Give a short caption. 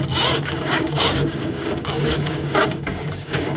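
Steel drain-snake cable rasping and scraping as it is fed down a plastic kitchen waste pipe to clear a blockage, with a few short breaks.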